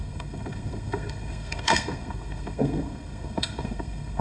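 Light mechanical clicks from the throttle linkage of a Mercury 40 outboard being worked by hand, with one sharp click just before two seconds in and a few fainter ones after.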